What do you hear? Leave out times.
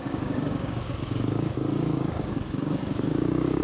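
Small single-cylinder four-stroke engine of a Trailmaster MB200 mini bike running under load on a dirt trail, its note rising and falling with the throttle.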